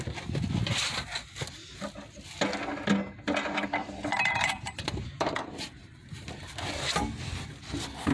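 Rummaging in a car trunk: irregular knocks, clunks and rustling as the trunk floor cover is handled to get at the steel spare wheel and jack.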